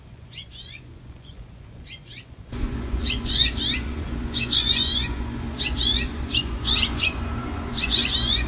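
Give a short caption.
House finches calling.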